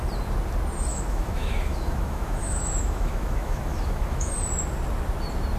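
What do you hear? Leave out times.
Outdoor ambience.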